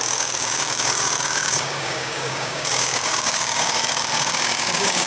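Electric demolition hammer chiselling into concrete, with a steady high whine over the hammering. It runs for about a second and a half, stops for about a second, then starts again and keeps going.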